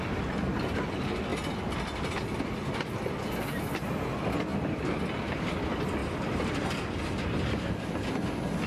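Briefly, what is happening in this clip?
Passenger excursion train cars rolling past close by, their wheels clattering over the rail joints in a steady run of clicks. A thin, steady squeal of wheels on the rail runs through the later part.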